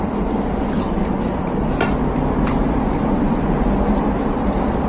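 A few light clicks and clinks of fingers and a utensil picking fried fish off a plate, the sharpest about two seconds in, over a steady background hum.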